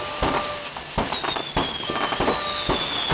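Fireworks going off in a burning Christmas tree: irregular sharp cracks and pops, several a second, over a steady hiss. A high whistle runs through, slowly falling in pitch.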